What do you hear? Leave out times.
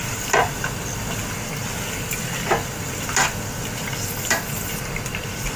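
Papadums frying in hot oil in a deep fryer with a steady sizzle.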